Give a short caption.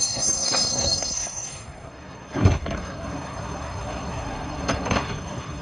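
Natural-gas Peterbilt 320 automated side-loader garbage truck running at the curb while its hydraulic arm works.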